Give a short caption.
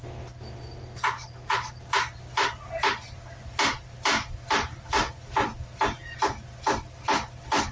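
Kitchen knife chopping cabbage on a wooden cutting board.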